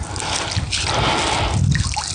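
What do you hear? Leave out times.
Water dripping and trickling in irregular small drips and splashes as a cast net is drawn up out of shallow water.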